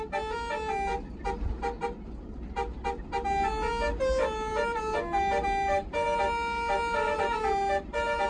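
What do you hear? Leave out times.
Tour bus's basuri telolet air horns playing a tune of held, stepped notes, over the low rumble of the bus engine.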